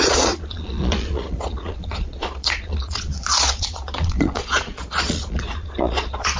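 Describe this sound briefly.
Close-up mouth sounds of a person eating by hand: wet chewing, bites and crunches of food, with irregular sharp clicks.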